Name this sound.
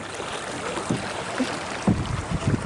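wind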